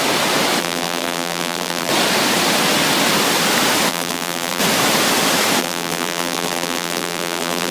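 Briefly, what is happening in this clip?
Mountain stream rushing over boulders below a small waterfall: loud, steady water noise.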